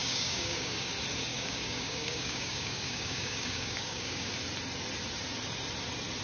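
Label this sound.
griddle sizzling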